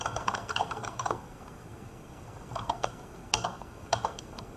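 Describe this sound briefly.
Typing on a computer keyboard.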